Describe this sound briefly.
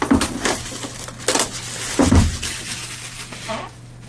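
Clear plastic wrapping crinkling as hands work it open, with a few sharp knocks on the table.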